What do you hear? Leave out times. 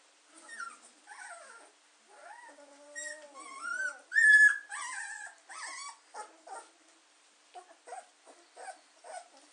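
Two-week-old German shorthaired pointer puppies crying in a string of short cries that glide up and down in pitch.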